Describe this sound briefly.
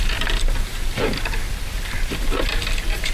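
Hooked puppy drum (juvenile redfish) splashing and thrashing at the water's surface beside a kayak, in several bursts, with scattered knocks and clicks of fishing gear against the kayak hull.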